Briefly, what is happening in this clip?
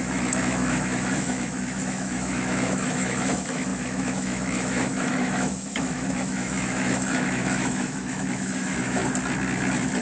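Small tilting-drum concrete mixer running, its motor giving a steady low hum while the concrete mix churns in the turning drum.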